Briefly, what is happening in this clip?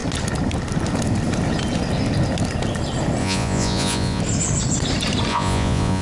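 Open wood fire burning under a large boiling pot: a low steady rumble with scattered sharp crackles.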